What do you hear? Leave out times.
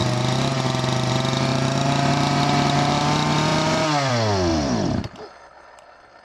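Two-stroke chainsaw idling steadily.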